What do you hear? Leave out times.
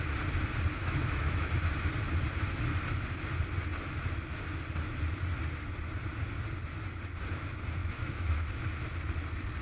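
Onboard sound of a motorcycle being ridden: the engine's steady low drone under wind rushing over the camera's microphone.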